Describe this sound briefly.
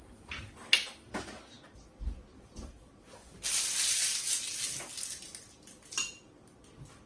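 Kitchen clatter: pots, dishes and metal cutlery knocking and clinking in a run of separate sharp knocks.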